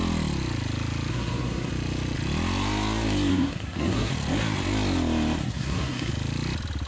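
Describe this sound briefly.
Engine of a 250 cc enduro dirt bike, heard from on board, revving up and falling back again and again as it is ridden over rough trail ground.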